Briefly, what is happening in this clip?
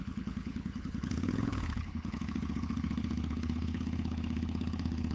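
Royal Enfield Interceptor 650 parallel-twin engine running with its silencer (muffler) removed, very loud.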